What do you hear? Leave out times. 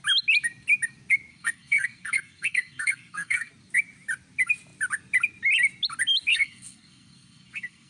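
Bulbuls chattering in a bird-lure recording that mixes yellow-vented bulbul (trucukan) and ruby-throated bulbul (kutilang emas) calls.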